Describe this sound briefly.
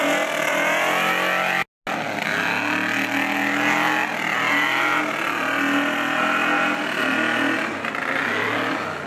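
Subaru Brat's flat-four engine revving hard over and over, its pitch rising and falling as the pickup powers through deep mud.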